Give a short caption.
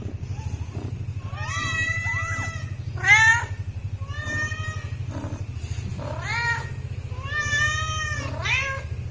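A cat meowing repeatedly, about ten separate rising-and-falling meows with pauses between them.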